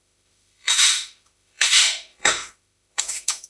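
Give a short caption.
Butcher's cleaver chopping beef on a wooden stump block.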